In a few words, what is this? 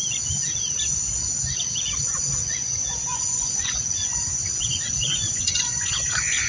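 cow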